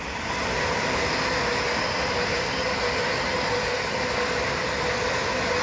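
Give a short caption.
Class 390 Pendolino electric train passing at speed.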